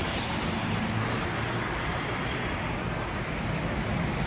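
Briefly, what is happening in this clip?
Busy road traffic close by: cars and trucks driving past.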